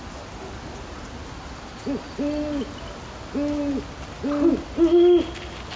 Soundscapes > Nature
Great horn owls and barn owl and Ruru, clear owls 08/15/2022
Great horn owls and barn owl and Ruru, clear owls